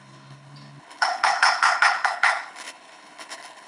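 A metal spoon clinking against a small ceramic bowl: about seven quick ringing taps in a row, each at the same pitch, a little over a second in.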